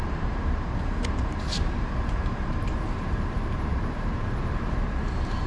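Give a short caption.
Steady low rumble with a constant faint hum from running shop machinery around a CNC stone bridge saw.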